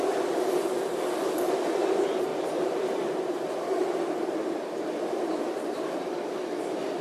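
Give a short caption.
Moscow metro train running between stations, heard from inside the carriage.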